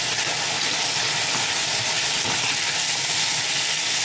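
Sliced onions and green bell peppers sautéing in soy sauce, vinegar and tomato sauce in a nonstick frying pan: a steady hissing sizzle, with a few faint ticks.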